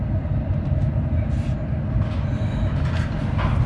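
Roller garage door running on its GDO-9V2 Gen 2 opener motor, a steady rumble with a faint steady hum, heard from inside the car. The door is moving in response to the HomeLink test signal through the newly fitted universal receiver.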